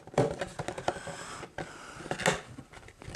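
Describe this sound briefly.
Rigid clear plastic packaging insert handled and flexed, giving a few sharp clicks and some crinkling.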